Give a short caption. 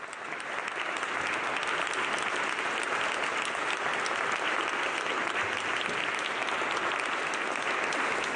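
Audience applauding.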